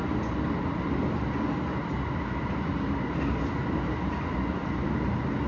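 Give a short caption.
Hokuso Railway 7500 series electric train running at speed, heard from inside the passenger car.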